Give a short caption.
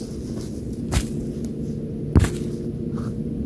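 Chunks of wood and frozen earth thrown by hand into a pit dug in snow, landing with three sharp knocks.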